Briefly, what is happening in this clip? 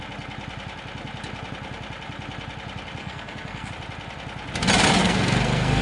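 The sawmill's 13.5 hp Briggs & Stratton engine idling with its centrifugal clutch disengaged.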